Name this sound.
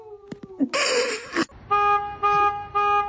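cat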